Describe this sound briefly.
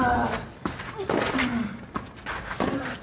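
Tennis rallies on clay: racket strikes of the ball, several paired with a player's grunt. Two stretches of crowd cheering and applause stand out as the loudest parts.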